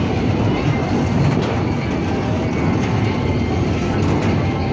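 Spinning amusement ride in motion: a loud, steady rumble and clatter from the cars rolling and turning on the platform.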